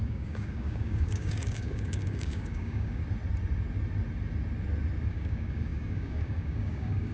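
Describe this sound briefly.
Steady low rumble of road and engine noise inside a moving car's cabin, with a few brief clicks and rattles.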